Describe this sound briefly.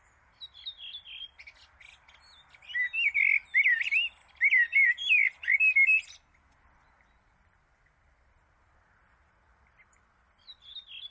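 Common blackbird singing.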